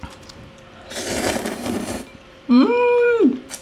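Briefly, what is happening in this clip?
Thin somen noodles slurped from chopsticks.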